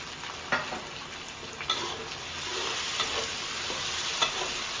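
Chopped tomato and onion sizzling in hot oil in a wok while being stir-fried with a metal spatula, which clicks against the pan four times. The sizzle grows louder about halfway through.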